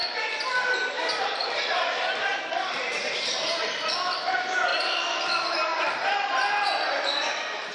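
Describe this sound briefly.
Basketball game on a hardwood gym floor: the ball bouncing, sneakers squeaking in short high chirps, and players and spectators calling out, all echoing in the large hall.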